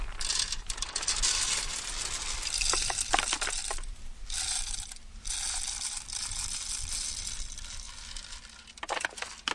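Shelled corn kernels poured from a cardboard box into a plastic cup and then into a handheld grain moisture tester, filling it for a moisture reading: a dense rattling hiss of dry kernels, with brief breaks about four and five seconds in and a few sharp clicks near the end.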